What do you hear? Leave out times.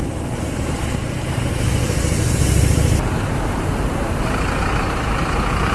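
Procession vehicles passing close by on the road.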